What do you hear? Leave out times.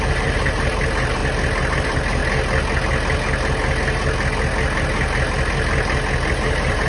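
Hummer H1's 6.5-litre turbo-diesel V8 idling steadily, heard from underneath the truck.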